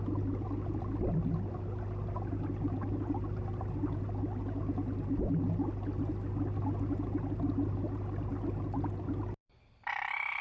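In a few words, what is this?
frog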